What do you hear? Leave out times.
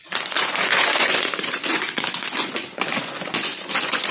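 A few scattered clicks and knocks of a plug being pushed into the scanner's port.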